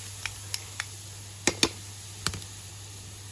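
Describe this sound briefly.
Scattered light clicks and taps from a pan being worked with a spoon over a wood fire.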